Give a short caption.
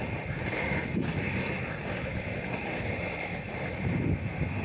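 Inline skate wheels rolling along an asphalt road.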